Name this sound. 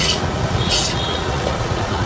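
ladle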